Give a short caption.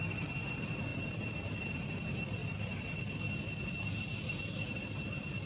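Cicadas droning in a steady, unbroken high-pitched whine, over a low rumble.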